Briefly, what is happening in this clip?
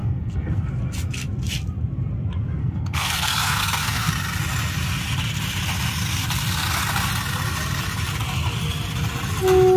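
Toy remote-control monster truck being handled and run.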